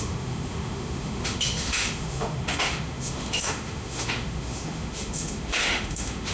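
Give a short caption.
Hair-cutting scissors snipping through damp hair, about a dozen short metallic snips at an irregular pace.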